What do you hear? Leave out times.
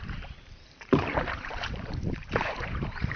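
Paddles dipping and splashing in floodwater as a small boat is paddled along.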